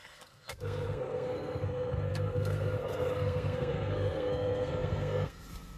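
Mahindra Thar's diesel engine starting and running, then settling to a quieter idle about five seconds in.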